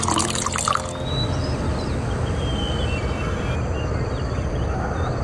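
White wine poured from a glass bottle into a stemmed wine glass, splashing and glugging for about a second. The pour then gives way to a steady background hiss with a few faint high chirps.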